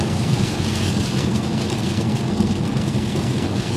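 Steady rain on a moving car's windshield and body, mixed with the hiss of tyres on the wet road and a low engine and road drone, heard inside the cabin.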